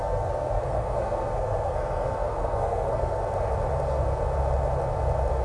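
Electric RC plane in flight heard over an analog FPV video link: a steady hiss of static with a constant hum from the motor and propeller.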